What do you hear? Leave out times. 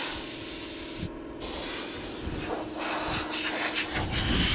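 Compressed air from an air-hose nozzle blowing caked dust out of a dirty tractor air filter.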